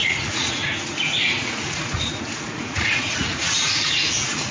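A hand in a plastic glove squishing and turning fried chicken pieces through a wet yogurt marinade in a steel tray, with irregular wet squelches and rustling. Birds chirp in the background.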